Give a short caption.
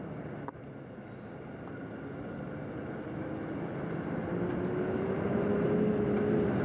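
International semi trucks' diesel engines pulling loaded trailers away, the engine note rising and dropping several times as they accelerate and shift through gears, over a steady road and trailer rumble. The sound changes abruptly a few times.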